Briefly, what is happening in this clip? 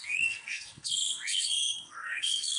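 Red-vented bulbul calling.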